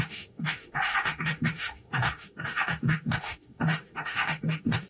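Pen writing on paper: faint scratching in short strokes, about two a second, as letters and bond lines are drawn.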